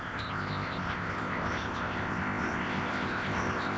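A vehicle approaching along the railway line: a steady rumble that grows louder, with a few faint bird chirps.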